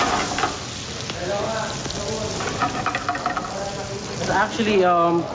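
Chopped onion and red pepper strips sizzling as they fry in a hot metal skillet, a steady hiss that starts suddenly at the outset.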